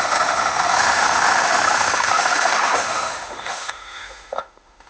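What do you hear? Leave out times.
Handheld electric drill boring a grommet hole through a powder-coated sheet-metal amplifier chassis.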